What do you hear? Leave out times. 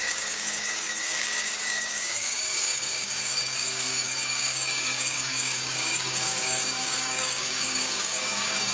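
Brushless motor spinning a small RC airplane propeller.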